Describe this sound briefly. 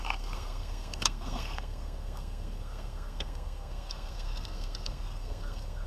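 Handling of a spinning rod and reel in a kayak.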